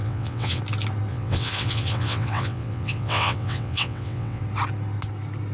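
Plastic cat food puzzle being pawed and handled: scattered clicks of its clear plastic cups and short scraping noises as the tray is pushed along a wooden floor.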